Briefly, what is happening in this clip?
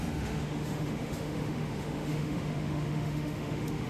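Steady low hum of refrigerated grocery display cases, with a few short crackles of plastic packaging being handled.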